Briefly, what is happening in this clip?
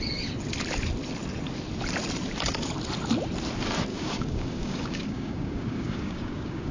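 River water lapping and trickling around a wading angler's legs, with scattered clicks and knocks from a spinning reel and rod.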